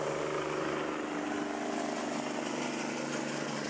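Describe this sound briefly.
Army helicopter lifting off and departing: a steady loud turbine and rotor roar.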